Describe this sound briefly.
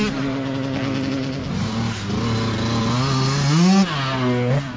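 Small youth dirt bike engines revving up and down as the riders work the throttle along the trail, with more than one engine heard at once.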